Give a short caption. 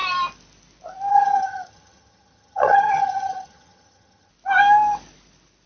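A children's sound board book playing recorded baby animal calls through its small speaker when its buttons are pressed.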